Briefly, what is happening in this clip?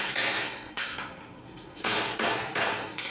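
Hammer blows on a metal installation tool, driving a new headset into a mountain-bike frame's head tube: sharp metallic strikes with a short ring, coming in quick runs of several blows.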